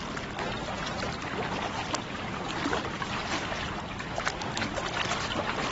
靜浦村, Fengbin Township - Small pier
Sound tide, Small pier, sound of the waves
Zoom H2n MS+XY
Fengbin Township, Hualien County, Taiwan